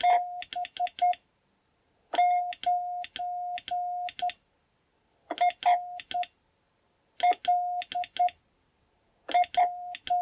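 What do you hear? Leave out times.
Morse code (CW) sent on a straight key and heard as the sidetone from a Tecsun PL-330 receiver: a single steady tone keyed in groups of short and long elements, with sharp clicks at the key-downs, where the receiver's AGC distorts briefly on the strong signal.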